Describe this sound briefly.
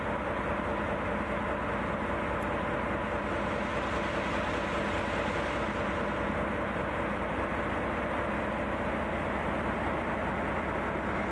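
JNR DE10 diesel-hydraulic locomotive idling, its V12 diesel engine running loud and steady.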